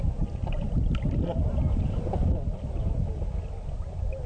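Shallow seawater sloshing against a camera held at the surface, with wind buffeting the microphone: an uneven low rumble broken by small splashes.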